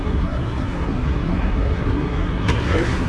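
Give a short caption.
Road traffic on a busy city street, with cars and a pickup truck driving past.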